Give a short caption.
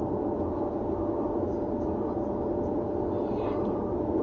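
Steady road and engine noise of a car driving at highway speed, heard inside the cabin, with a faint constant hum running through it.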